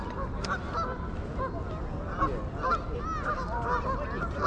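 A flock of geese honking, many short calls overlapping one another.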